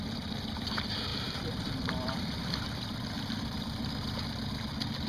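Mercury outboard motor running steadily at low trolling speed, a constant low hum.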